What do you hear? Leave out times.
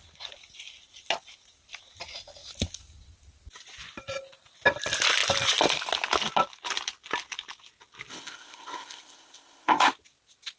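A wooden spatula stirs braised beef ribs and vegetables in a pot, with scattered light knocks and scrapes.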